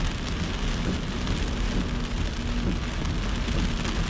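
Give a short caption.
Heavy rain beating steadily on a moving car's windshield and body, heard from inside the car, with low road noise beneath.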